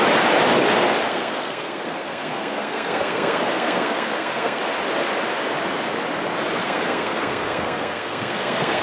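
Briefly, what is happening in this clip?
Small waves breaking and washing up a sandy beach: a steady hiss of surf.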